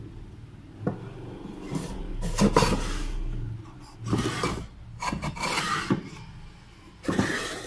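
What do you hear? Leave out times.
Plywood drawers of an IKEA Moppe mini chest of drawers being slid in and out of their frame: a string of short, irregular scraping rubs of wood on wood, with a few sharp knocks.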